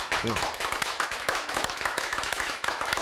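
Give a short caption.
Hands clapping.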